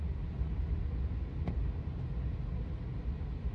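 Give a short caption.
Car driving on a wet lane, heard from inside the cabin.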